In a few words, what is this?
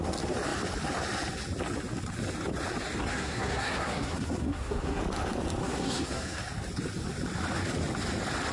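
wind noise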